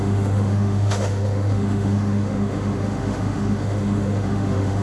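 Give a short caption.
Riding lawn mower's engine running steadily with a loud low drone, with a few sharp cracks now and then.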